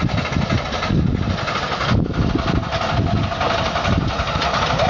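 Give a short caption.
Miniature ride-on live-steam locomotive running toward the listener with a loaded passenger train, its running gear and wheels rattling over the rails.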